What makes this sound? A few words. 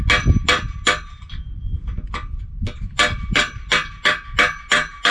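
metal tapping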